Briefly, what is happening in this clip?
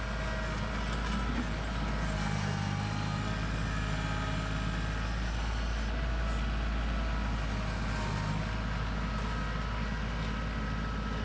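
Kioti CK4010 compact tractor's diesel engine running steadily while the tractor manoeuvres in snow.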